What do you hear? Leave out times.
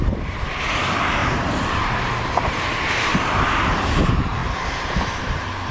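Wind buffeting the microphone, a heavy uneven low rumble.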